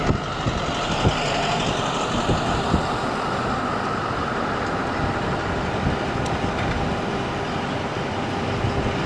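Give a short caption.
Steady engine and traffic noise from motor vehicles.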